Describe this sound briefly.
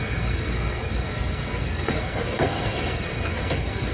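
Latch clicks and knocks from the scissor-style door of a 2005 Spyker C8 as it is lifted open and handled.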